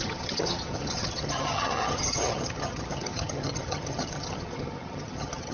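A whisk stirring a wet pumpkin-puree mixture in a glass bowl: faint wet stirring with scattered light clicks of the whisk against the glass.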